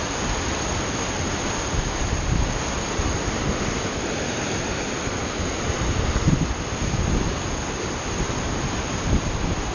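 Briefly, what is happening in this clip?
Flood-swollen river rushing, its muddy water churning in a loud, steady rush.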